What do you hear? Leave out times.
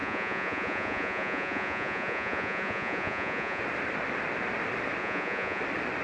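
Steady hiss of 40-meter band noise from a ham radio receiver tuned to single sideband, with no station transmitting.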